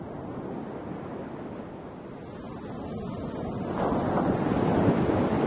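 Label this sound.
waves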